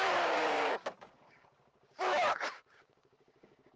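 Suzuki DR-Z400SM single-cylinder engine idling with a rapid, even pulse. Over it come two loud yells, one near the start lasting most of a second and a shorter one about two seconds in.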